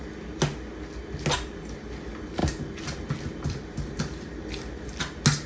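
Fork tines clinking and scraping against a stainless steel bowl while shredding boiled chicken breast, several sharp clinks at uneven intervals with soft squishing of the meat between.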